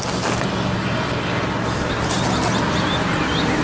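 A motor vehicle's engine running steadily, with a short crunch about half a second in and a few faint high chirps in the second half.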